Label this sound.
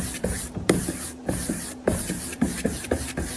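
cat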